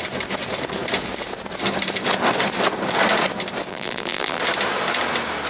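Car engine running steadily, heard from inside the cabin, under a dense crackling hiss of the tyres and the snow and ice they throw against the car as it drives over the ice track.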